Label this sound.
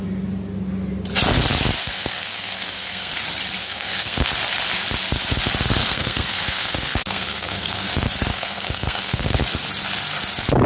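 frying pork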